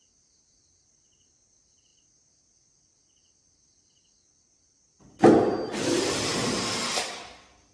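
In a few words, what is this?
cordless drill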